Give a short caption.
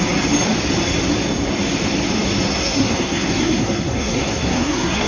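Double-deck Waratah electric trains moving slowly through the tracks, their wheels squealing in high thin tones over a low rumble.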